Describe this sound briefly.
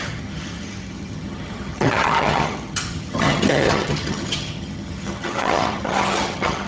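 Mallet striking a steel chisel, chipping plaster off a waste mold to free the cast beneath.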